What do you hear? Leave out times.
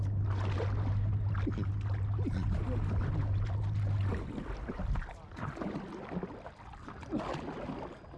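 A boat motor runs steadily with a low hum.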